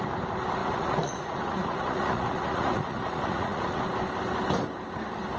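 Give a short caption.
Diesel engine of a Tata tipper truck running under load as it drives, its pitch rising and falling.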